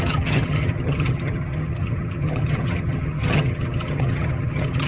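Car driving on a rough, narrow road, heard from inside the cabin: a steady low rumble of engine and tyres, with short bumps and rattles now and then.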